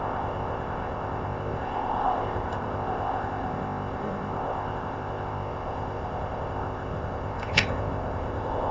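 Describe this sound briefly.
Steady low rumble and hum of outdoor background noise.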